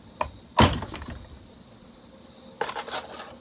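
Metal hand tools knocking on a chainsaw piston while trying to drive out its wrist pin: two light clicks, one sharp ringing strike about half a second in, and a quick rattle of smaller knocks about two and a half seconds in. The pin is not coming out, a one-way pin that must be pushed out one side.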